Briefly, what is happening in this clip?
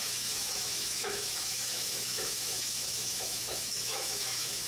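Mashed garlic frying in hot vegetable oil in a pot on the stove: a steady sizzle with scattered small pops of the oil.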